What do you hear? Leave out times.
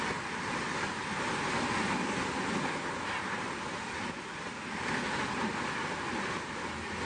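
A WAP-5 electric locomotive sounds one short horn note.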